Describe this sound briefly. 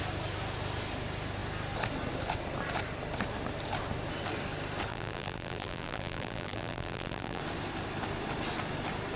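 Metal spatula clanking against a wok in quick runs of strikes.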